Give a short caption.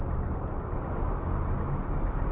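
City street traffic.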